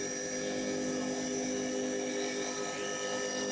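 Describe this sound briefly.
CA-160 mini CNC wood lathe turning a wooden pen blank: the spindle motor runs with several steady whining tones while the cutter shaves the spinning wood.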